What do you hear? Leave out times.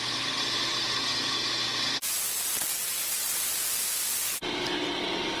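FMC bench brake lathe running a rough cut on a rusted brake rotor, the cutting bits feeding across both faces and taking about eight thousandths per side: a steady machine hum and whine with a hiss of cutting.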